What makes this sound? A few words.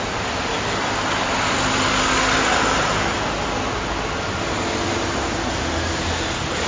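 traffic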